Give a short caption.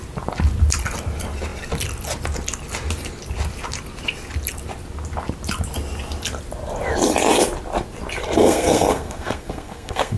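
Close-miked eating of cold raw-fish soup (mulhoe) with noodles: crunchy chewing of raw fish and vegetables throughout.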